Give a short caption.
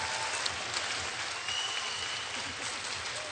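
Audience applauding, slowly dying down.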